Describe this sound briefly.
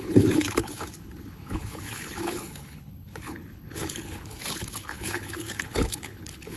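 Irregular scraping, knocking and splashing as a land crab scrambles over plastic in a shallow puddle of water in a hard container.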